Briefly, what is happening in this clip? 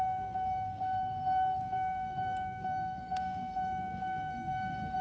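Level-crossing warning alarm from the signal's loudspeaker.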